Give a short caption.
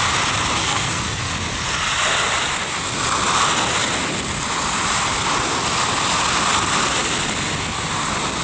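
Small Black Sea waves washing in over a sandy shore, a steady rush of surf mixed with wind buffeting the microphone.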